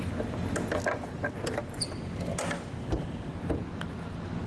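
Plastic clicks and knocks, irregular and scattered, as bulb sockets are twisted and pulled out of a pickup's taillight housing, over a steady low hum.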